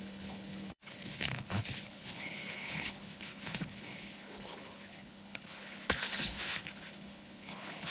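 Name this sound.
bedding rustle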